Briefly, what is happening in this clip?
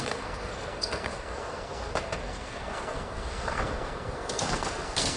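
Skateboard wheels roll steadily across a concrete floor, with several sharp clacks of the board's tail and deck hitting the ground. The sound echoes in a large warehouse hall.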